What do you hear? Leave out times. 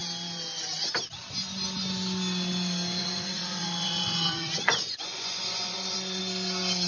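A power tool running in long stretches.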